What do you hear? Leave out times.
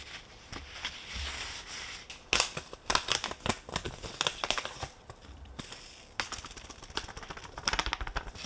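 Cooking-prep handling sounds.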